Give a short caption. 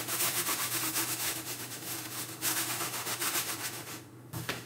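A peeled garlic clove rubbed hard back and forth over crisp toast, a rapid dry rasping of strokes that stops briefly a few times.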